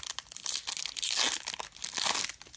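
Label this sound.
card pack wrapper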